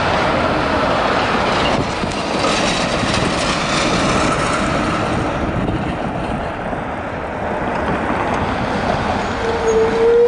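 Road traffic at a railroad grade crossing: a heavy dump truck and cars passing over the tracks, a steady rumble of engines and tyres. Near the end a single held tone about a second long sounds over it.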